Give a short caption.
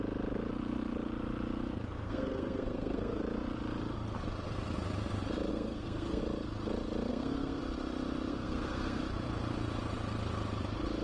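Adventure motorcycle's engine heard on board while riding a dirt trail, its revs rising and falling and stepping with throttle and gear changes, over wind and the clatter of the ride.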